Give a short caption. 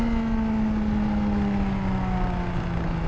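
Honda CBR600RR inline-four engine with a Yoshimura exhaust, running under steady part throttle, its pitch rising and falling gently through the curves, with wind noise underneath.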